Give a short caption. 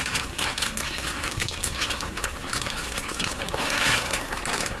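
Thin plastic cooking bag crinkling and rustling in irregular crackles as hands work a whole raw chicken out of it.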